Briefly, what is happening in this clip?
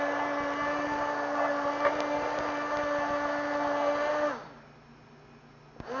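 Handheld immersion blender pureeing shrimp bisque in a stainless steel cup, its motor running with a steady whine.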